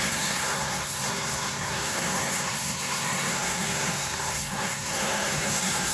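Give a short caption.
Oxy-fuel torch flame hissing steadily while melting a Drill Tec carbide hardfacing rod onto the heels of steel horseshoes. Its tone drifts slowly up and down.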